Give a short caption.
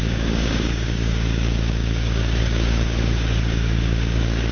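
Light aircraft's four-cylinder Lycoming engine and propeller running steadily in flight, with rushing wind, heard from a camera mounted outside the fuselage of a 1955 Piper Pacer.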